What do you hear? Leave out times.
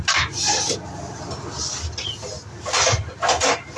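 Yellow 12/2 plastic-sheathed cable being pulled and fed into a metal breaker panel: irregular clicks, taps and rustling scrapes as the cable slides and knocks against the box.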